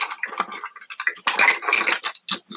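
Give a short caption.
Plastic wrappers crinkling and tearing, with hard plastic toy-capsule pieces clicking and knocking as a surprise toy ball is unpacked by hand.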